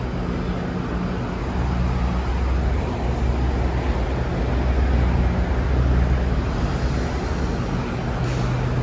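Diesel commuter trains idling in a covered station train shed: a steady low rumble with a deep hum, swelling slightly midway.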